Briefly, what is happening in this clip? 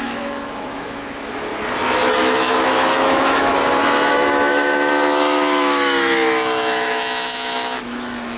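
Honda RC166 250cc six-cylinder four-stroke racing engine revved hard, its high pitch climbing through the gears and falling back again and again as the bike laps.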